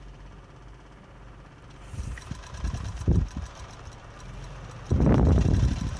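Electric sewing machine motor humming, with a short burst of stitching about a second long a little past halfway, the loudest sound; a softer knock comes before it as the fabric is set under the presser foot.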